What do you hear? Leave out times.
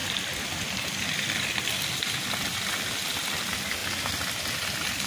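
Steady rain falling on a flooded lawn and pooled standing water: an even hiss scattered with countless small drop ticks.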